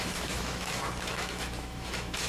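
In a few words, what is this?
paper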